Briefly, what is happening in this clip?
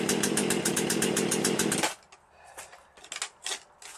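Two-stroke chainsaw engine being spun up by a brushless three-phase motor coupled to it, running loudly in stretches that cut out and start again several times.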